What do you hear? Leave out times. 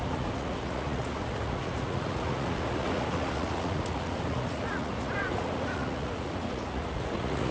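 Steady wash of sea surf, with a faint low hum underneath.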